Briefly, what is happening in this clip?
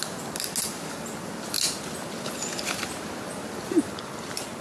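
Scattered sharp crackles and snaps of dry leaf litter and twigs under long-tailed macaques moving on the forest floor, a few single ones and a quick cluster.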